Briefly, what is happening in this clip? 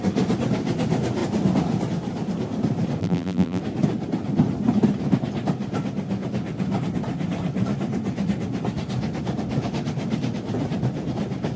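Train running along the rails: a steady rumble with continuous clickety-clack of the wheels over the track.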